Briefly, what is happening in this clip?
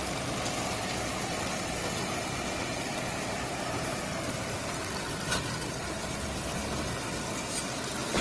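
Fendt 412 tractor's diesel engine running steadily under load while it pulls a Claas Rollant 255 round baler through a hay windrow, the baler's pick-up and rotor cutter running.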